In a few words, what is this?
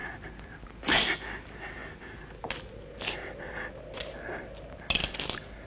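voices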